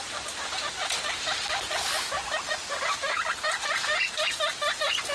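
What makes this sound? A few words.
guinea pig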